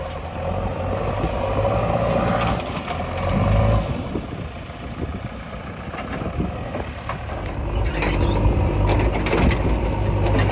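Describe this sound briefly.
JCB 3DX backhoe loader's diesel engine running under load with a steady low drone.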